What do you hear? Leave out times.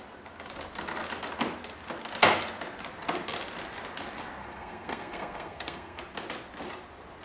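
Hard plastic fairing-pocket panels of a Honda Goldwing 1500 being handled and moved: irregular clicks, taps and knocks, with a few louder thunks.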